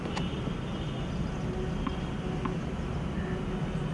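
Outdoor ambience: a steady low rumble with a few faint ticks and brief high chirps.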